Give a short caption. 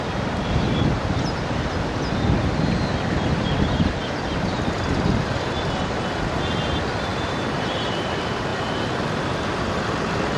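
Outdoor noise of road traffic and voices over a steady rush of water.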